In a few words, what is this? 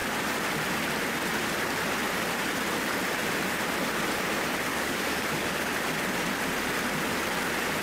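stream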